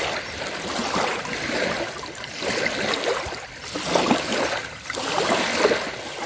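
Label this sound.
waves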